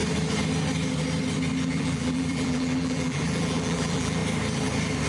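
Cruiser motorcycle engine idling steadily at an even pitch.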